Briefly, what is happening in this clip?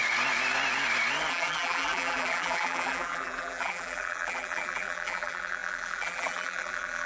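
Single-dose electric coffee grinder with 64 mm burrs. The motor runs in several short spells, each starting and ending with a short beep.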